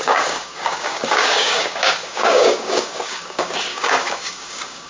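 Small objects being handled and rummaged through in a box of old odds and ends: a string of light knocks, scrapes and rustles at irregular intervals.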